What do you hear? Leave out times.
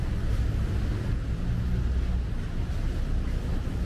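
Steady low rumble of busy city street traffic, loud and unbroken.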